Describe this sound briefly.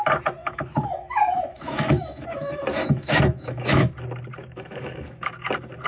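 Cordless drill driving the screws that hold a faucet's valve bodies under a sink. It runs in short bursts.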